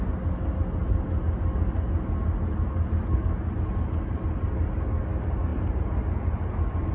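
Steady low rumble with a hiss over it, outdoor background noise picked up by the phone, with a faint steady hum running through it.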